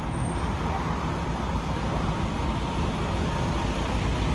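Steady city street traffic noise: cars passing with a continuous low rumble and no single event standing out.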